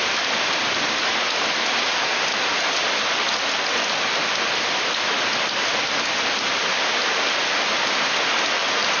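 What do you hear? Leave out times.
Heavy rain pouring steadily on pavement, lawn and parked cars, an even hiss with a few sharper drop ticks.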